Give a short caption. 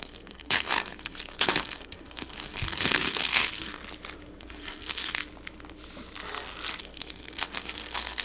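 Baseball-card pack wrapper crinkling and cards rustling in the hands as packs are opened and the cards sorted, in uneven bursts with small clicks.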